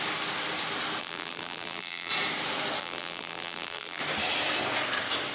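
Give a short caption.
Liquid packing machine running.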